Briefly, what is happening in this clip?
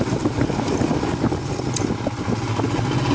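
Royal Enfield Himalayan's 411 cc single-cylinder engine running at a steady, moderate speed, its note swelling and easing a little with the throttle, with tyre noise from a dirt track.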